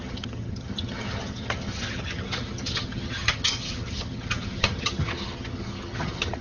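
A spoon scraping and clicking in a paper oatmeal cup, in small irregular taps and scrapes, over a steady low hum.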